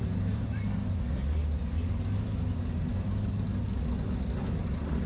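Off-road race buggy's engine running at a low idle as the buggy creeps along, a steady low rumble, with crowd voices behind it.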